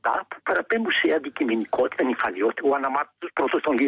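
Speech only: a man talking continuously in Greek, the voice thin and cut off above the treble like a phone line on a radio broadcast.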